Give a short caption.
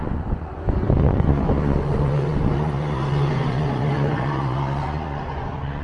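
Highway traffic.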